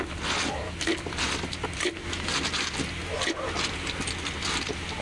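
Clay cooking pot of water steaming over a wood fire, with irregular pops and crackles through the whole stretch.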